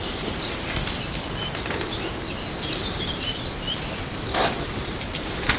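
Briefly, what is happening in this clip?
Several songbirds singing and calling against a quiet outdoor background, with many short high chirps and a few rapid trilled phrases. A few sharp clicks and knocks come through now and then.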